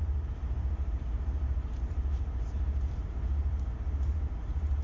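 Heavy diesel engine of a 50-ton rotator tow truck idling, a steady low rumble.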